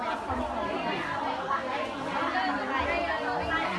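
Several people talking at once: busy market chatter among vendors and customers around a produce stall.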